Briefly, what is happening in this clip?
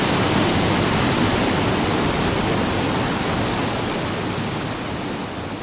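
Water pouring over the gates of a stepped stone canal lock and rushing down the chamber: a loud, steady rush of falling water.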